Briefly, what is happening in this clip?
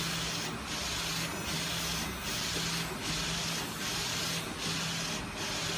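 Flatbed inkjet printer's print-head carriage sweeping back and forth along its rail: a steady whirring hiss with a low motor hum.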